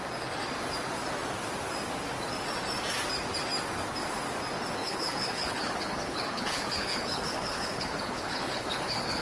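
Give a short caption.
Outdoor ambience.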